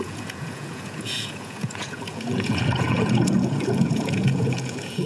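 Underwater sound of a scuba diver breathing out through a regulator: bubbles gurgle and rush, louder from about two and a half seconds in.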